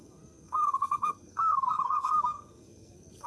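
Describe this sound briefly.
Zebra dove (perkutut) calling.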